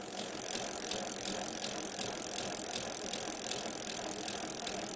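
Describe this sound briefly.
Bicycle rear hub freewheeling, its pawls ticking in a quick, even rhythm over a steady high hiss.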